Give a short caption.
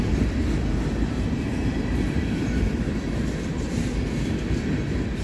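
Freight train boxcars rolling past at close range, a steady rumble of steel wheels on rail.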